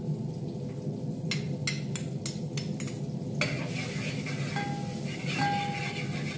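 Garlic sautéing in butter in a small aluminium pot while a metal spoon stirs it, clinking against the pot several times about one and a half to two and a half seconds in. A hissing sizzle grows brighter about three and a half seconds in, over a steady low hum.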